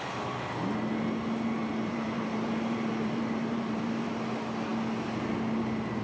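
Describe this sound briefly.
Aerial ladder fire truck's engine running steadily while parked with its ladder raised, a constant loud drone.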